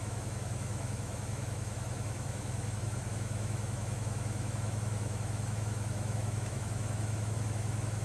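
1971 Buick Skylark's 350 V8 idling steadily, a low, even hum with no changes in speed.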